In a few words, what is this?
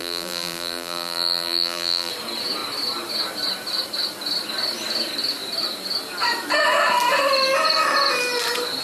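insect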